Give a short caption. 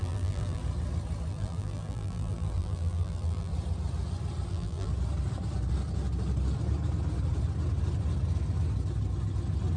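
Engine of a lifted late-1970s Chevrolet square-body pickup running at idle and low speed while it is driven down off a car trailer and across pavement.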